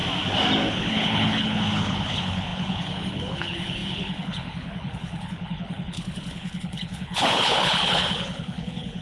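A thrown cast net lands on pond water with one loud splash about seven and a half seconds in. Under it runs a steady low mechanical throb.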